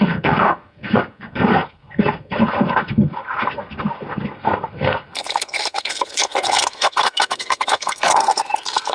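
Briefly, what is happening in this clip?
A stiff bristle brush scrubbing a rusty metal wheel and gear housing under running water, in quick repeated strokes.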